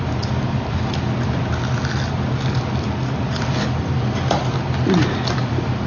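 Eating sounds: a fried chicken wing being bitten and chewed, with small wet mouth clicks and crackles and one sharp click a little past halfway. A faint steady hum runs underneath.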